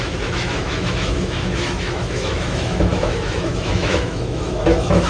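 Rinsing at a kitchen sink: water running and splashing, with a bowl knocking against the sink about three seconds in and twice near the end.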